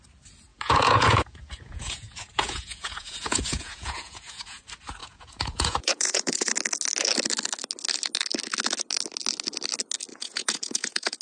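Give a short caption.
Hard plastic shell parts of a large Lego Galidor toy being handled and pulled apart, with scratchy clicking, scraping and clattering of plastic on plastic.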